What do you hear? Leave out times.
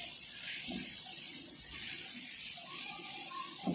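Hands rubbing and turning a marinated pork leg in a stainless steel bowl: soft wet squishing of meat in sauce over a steady hiss.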